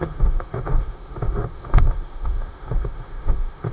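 Walking footsteps on a road, about two steps a second, with the thumps and rustle of a camera carried on the walker.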